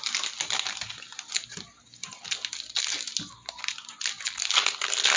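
Foil Pokémon booster pack wrapper crinkling as it is torn open by hand. The crinkling is loudest about four and a half seconds in.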